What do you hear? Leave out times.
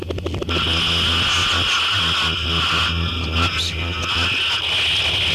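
Experimental musique concrète built from several tracks layered on tape, with no samples or effects. A dense texture of a steady high band over a low pulsing drone, with voice-like sounds mixed in, thinning out briefly a few times.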